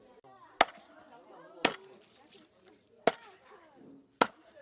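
Meat cleaver chopping through a goose carcass on a round wooden chopping board: four heavy single chops roughly a second apart, with faint voices behind.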